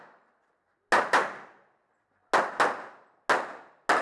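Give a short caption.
Pistol fire at steel plate targets: about nine shots, in quick pairs and singles, with short gaps between strings, and the plates clanging as they are hit.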